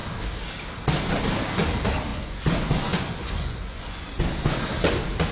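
Boxing sparring: a string of irregular thuds and slaps from gloved punches landing and feet moving on the ring canvas.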